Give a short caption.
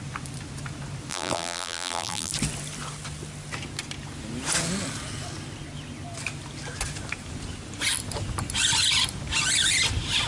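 Handling and casting noises on a bass boat over a faint steady low hum.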